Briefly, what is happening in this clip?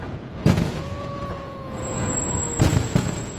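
Aerial fireworks shells bursting with sharp booms.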